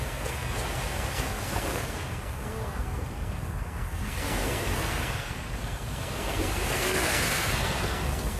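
Sea surf washing onto a sandy beach, swelling and fading every few seconds and loudest near the end, over a steady low rumble of wind on the microphone.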